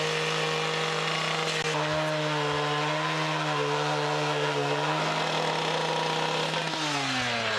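Stihl two-stroke petrol cut-off saw running at full speed while its abrasive disc grinds through a steel section. Near the end the engine winds down as the saw is lifted off the cut.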